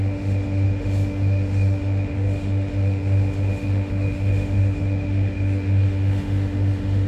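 Steady machine hum that pulses in loudness about twice a second, with a faint high-pitched whine above it.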